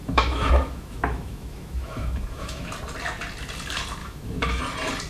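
Kitchen knife scraping diced carrot off a wooden cutting board into a stainless steel pot, with a few sharp knocks near the start and again near the end, and a scratchy scraping stretch in between.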